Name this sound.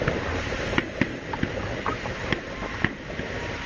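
fireworks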